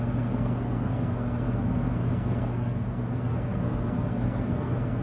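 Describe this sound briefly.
A steady low machine hum runs throughout.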